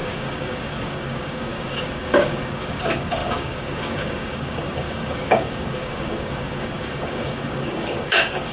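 Snap ring pliers working a steel snap ring onto a band saw's wheel shaft: scattered sharp metallic clicks and snaps, the loudest two close together about eight seconds in.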